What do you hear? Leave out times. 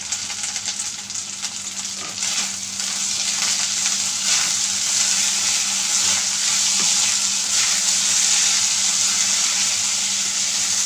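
Rice frying in ghee with whole spices in a kadhai, a steady sizzle, with a wooden spatula stirring and scraping through the grains.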